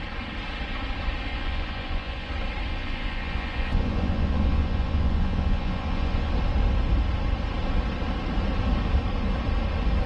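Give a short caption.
Wind rushing over the microphone of a camera mounted on a flying hang glider: a steady, heavy low rumble of airflow with a faint steady hum.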